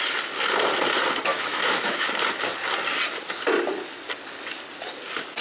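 Fresh red chili peppers tumbling and pattering out of a woven bamboo basket onto a bamboo mat, with an uneven run of light rustles and crackles as the pile shifts.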